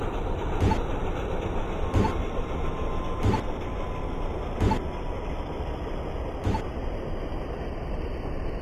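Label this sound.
rumble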